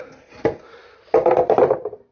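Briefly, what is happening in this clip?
Wooden slatted door frame being shifted over another wooden panel: wood scraping and rubbing on wood in several short bursts.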